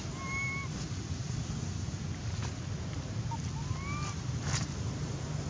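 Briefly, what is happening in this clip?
Steady low rumble of wind buffeting the microphone, with a few short high chirps and a few sharp clicks on top.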